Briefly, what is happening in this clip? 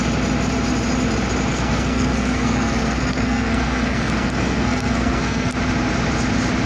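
Sennebogen 5500 crawler crane's diesel engine running at a steady pitch, a constant drone with a low hum, while the crane holds a heavy load on its hook.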